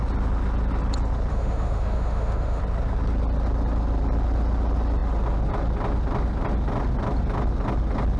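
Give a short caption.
Tractor diesel engine running steadily, heard loud from inside its cab while it tows another tractor.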